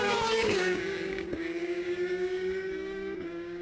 Jacksons Ln, Scarborough, UK - olivers mount road racing ... 2021 ...
bob smith spring cup ... 600cc group A practice ... luhd pm-01mics to zoom h5 ...